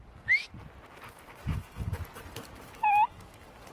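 A dog gives a short, high, pitched yelp about three seconds in, after a brief high rising call near half a second in. A few low thumps come in between.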